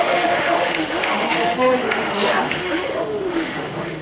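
Overlapping talk of several people in a large hall, with no single voice standing out.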